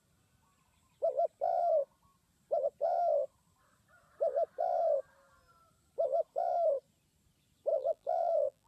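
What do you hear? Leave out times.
Spotted dove cooing.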